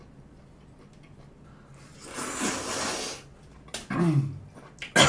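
A person slurping spicy jjamppong broth straight from the bowl for about a second, followed by a short hum and a sharp, loud exhale near the end.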